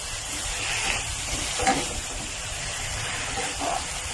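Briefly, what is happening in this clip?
Chicken breast and cucumber stir-frying in a pan, turned with a spatula that scrapes and taps against the pan.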